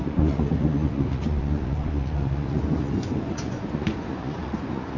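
Distant aerial firework shells of a finale barrage bursting in quick succession. The booms blend into a continuous low rumble, with a few sharper cracks standing out.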